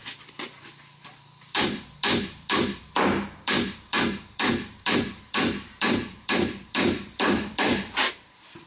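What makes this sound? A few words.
hammer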